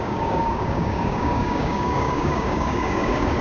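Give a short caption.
Go-kart engine running hard, its pitch climbing slowly and steadily as the kart accelerates, over a steady rushing noise.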